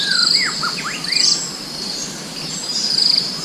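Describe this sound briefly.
Forest ambience: insects trill steadily at a high pitch, and over them come scattered short chirping bird calls, some as quick falling notes in small clusters.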